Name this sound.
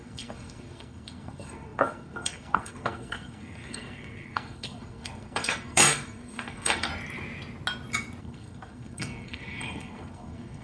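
cutlery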